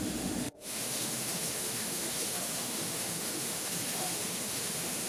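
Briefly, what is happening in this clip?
Heavy rain falling steadily on wet concrete, an even hiss of drops.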